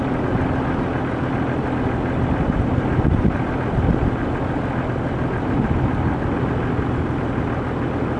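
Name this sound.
car engine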